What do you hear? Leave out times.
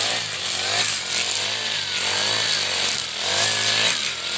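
iPower EH40 40 cc four-stroke backpack brush cutter running at high revs, its nylon-line trimmer head cutting grass and weeds; the engine pitch keeps rising and falling.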